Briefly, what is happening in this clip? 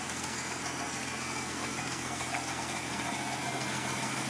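The 1964 American LaFrance fire truck's 600 cubic inch Continental six-cylinder gasoline engine idling at an even pitch.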